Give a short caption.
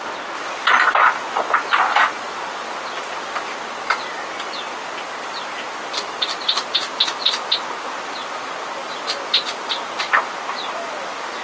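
Scattered creaks, taps and squeaks from clear-upper Converse All Star sneakers as the feet shift and flex, over a faint steady hiss.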